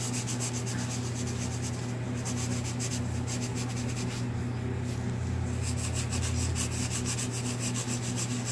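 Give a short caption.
No. 2 graphite pencil rubbing and scratching on paper in quick shading strokes, over a steady low hum.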